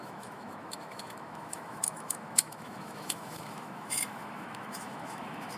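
Irregular metallic clicks and clinks from an adjustable wrench turning a cable-tensioning drum as the cable is wound tight, the loudest click about two and a half seconds in and a short clatter about four seconds in.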